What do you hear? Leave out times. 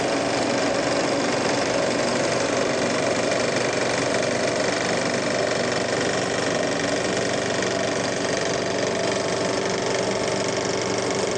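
35mm film projector running.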